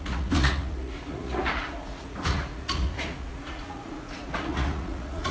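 Hands handling a smartphone: scattered soft clicks and rustles, over a low steady hum.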